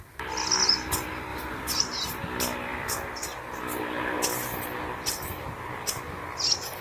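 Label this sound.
hoe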